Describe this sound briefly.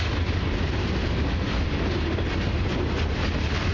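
Freight cars of a long mixed freight train rolling past close by: a steady noise of steel wheels on the rails, heaviest in the low end.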